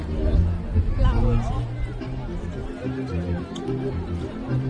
M.Lampis: Cabras - The Bottarga festival